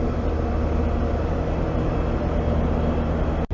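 Steady engine drone of construction machinery at work, with an even low hum and no break in the sound until a momentary dropout near the end.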